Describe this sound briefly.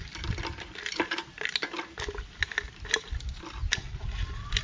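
Ice cubes clinking against a glass jar and spoon as they are scooped out with a long spoon and dropped into a glass of orange juice: an irregular run of sharp clinks.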